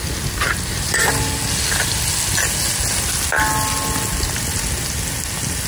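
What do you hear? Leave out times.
Food sizzling in a pan while a utensil stirs and scrapes it.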